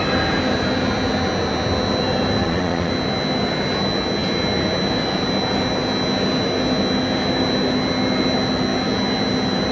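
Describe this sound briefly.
Electric train equipment running steadily: an even mechanical whirr with a constant high-pitched whine and a low hum, not rising or falling in pitch or loudness.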